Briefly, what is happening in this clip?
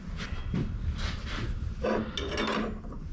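Small steel parts and hand tools being handled and fitted: scattered clicks, taps and metal clinks with some rubbing and scraping, as brake rods and linkage arms go onto a model steam locomotive's frame.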